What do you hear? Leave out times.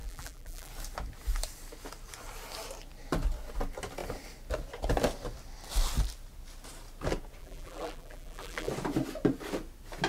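Wrapped Panini Classics football card packs crinkling and rustling as they are pulled out of a cardboard hobby box and laid down, with irregular small clicks and taps.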